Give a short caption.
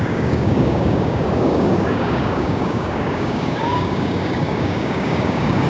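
Seawater surging in over flooded coastal ground during a sea incursion, rushing and churning steadily, with wind buffeting the microphone.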